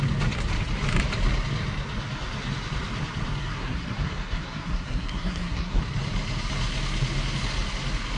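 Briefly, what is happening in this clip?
A moving car's road noise heard from inside the cabin.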